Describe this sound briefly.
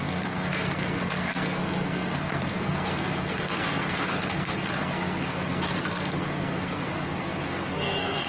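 Plastic courier mailer bag being handled, crinkling and rustling with scattered sharp crackles.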